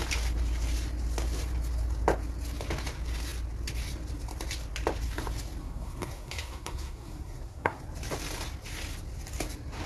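Hands crushing and crumbling chunks of pressed baking soda into loose powder: irregular soft crunches and crackles, with a few sharper snaps as pieces break.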